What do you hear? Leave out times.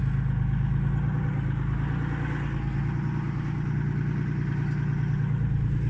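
Unimog 406's six-cylinder diesel engine running steadily while driving, heard loud from inside the cab.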